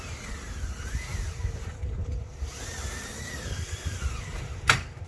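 Pleated insect-screen door sliding along its track, with a low rumble and two wavering high-pitched tones, then a single sharp click about four and a half seconds in as the door shuts against its frame.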